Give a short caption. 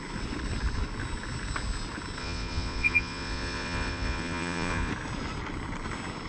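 Electric motor and propeller of an Arrows 1100mm Corsair RC model plane running steadily.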